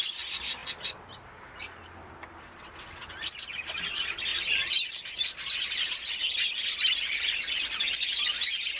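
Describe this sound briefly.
Rosy-faced lovebirds chattering.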